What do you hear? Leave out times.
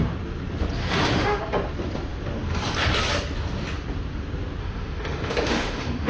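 Covered pot of curry chicken simmering on the stove, bubbling and sputtering under its glass lid in irregular bursts.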